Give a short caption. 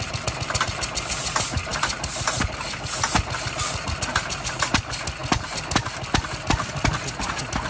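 Kubota E6 6-horsepower kerosene stationary engine running, with a steady, even rhythm of firing beats.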